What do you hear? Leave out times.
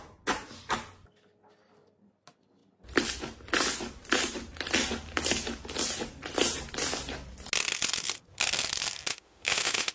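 Slime and soft putty being squeezed, pressed and kneaded by hand at close range: wet, sticky squishing and crackling that changes from clip to clip.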